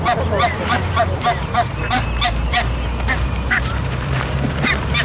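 Barnacle geese calling in a flock: short, yapping honks, about three or four a second, overlapping from several birds. They thin out in the middle and bunch again near the end, as the birds squabble and flap their wings.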